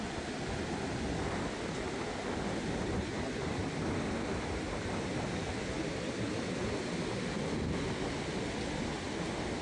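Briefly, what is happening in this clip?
Heavy surf from a rough sea breaking and washing up the beach: a big, steady noise of waves, swelling slightly a few times.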